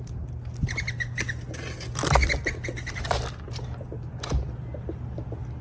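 A squirrel rummaging and scratching through peanuts and sunflower seeds on a feeder table, with a burst of rustling in the middle and a sharp click near the end. Short high bird chirps come in two quick runs, about a second in and again around the middle, over a steady low hum.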